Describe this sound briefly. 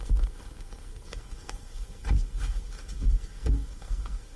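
Sports trading cards and foil card packs being handled on a tabletop: scattered soft clicks and flicks of card stock.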